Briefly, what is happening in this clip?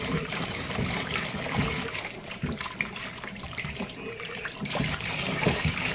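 Hot water poured in a steady stream from a pan into a plastic basin of liquid soap mixture.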